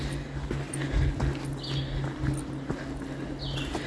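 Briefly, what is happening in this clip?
Footsteps of hikers on a dirt and rock forest trail, irregular crunches and thuds with the low bumps of a hand-held camera carried while walking.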